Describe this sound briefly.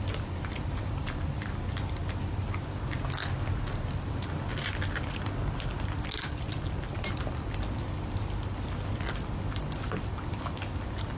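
Cats eating dry cat food: faint chewing and crunching, with scattered short clicks, a few of them louder.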